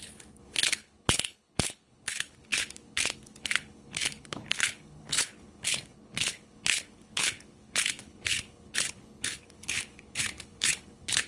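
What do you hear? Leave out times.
Pepper grinder grinding black peppercorns over raw chicken.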